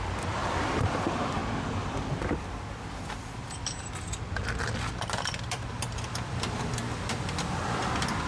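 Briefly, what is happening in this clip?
Light metallic clinks and rattles of hardware and hand tools as a car's plastic splash guard is worked loose from the wheel well. There are a couple of sharper knocks early on.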